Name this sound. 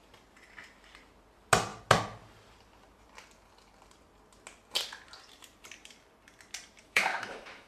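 kitchen appliance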